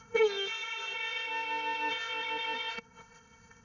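Metal detector sounding one steady, unchanging tone for about two and a half seconds, cutting off sharply: the detector's signal that there is metal under the coil.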